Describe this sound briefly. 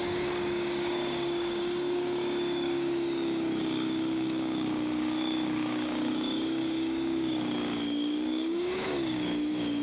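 Stiga Snow Flake 1800 W electric snow thrower running as it clears snow: its motor whine sags in pitch and recovers several times as the auger bites into the snow.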